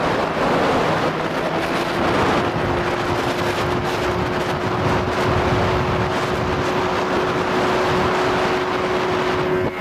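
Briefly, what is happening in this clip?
A 1987 Mercury 20 hp two-stroke tiller outboard running at speed, about 28 mph, with a steady engine note under heavy wind noise on the microphone.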